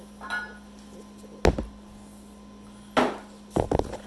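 A phone being handled and set down on a wooden table, heard through its own microphone: one sharp knock about one and a half seconds in, then a few more knocks near the end, over a steady low hum.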